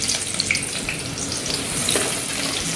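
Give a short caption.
Finely chopped onion frying in hot oil in a wide steel pot: a steady sizzle with many small crackles, as the onion is tempered in the oil.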